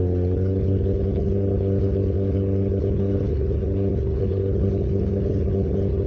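Mazda 13B two-rotor rotary engine of a sandrail running under way at steady revs, its pitch dipping slightly about half a second in and then holding level. The engine has low compression and cannot rev high.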